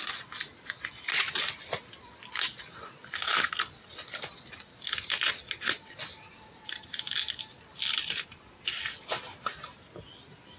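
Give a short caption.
Bamboo shoot sheaths being snapped and torn off by hand.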